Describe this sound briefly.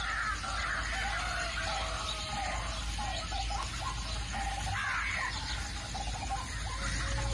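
Several birds chirping and calling.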